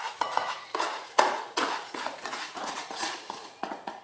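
A silicone spatula scraping and tapping crushed digestive biscuits out of a plastic tub into a glass bowl, as an irregular run of knocks and clicks.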